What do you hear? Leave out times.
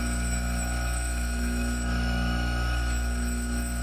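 Benchtop grinder with a diamond wheel and a Proxxon rotary tool both running: a steady motor hum with a high, steady whine.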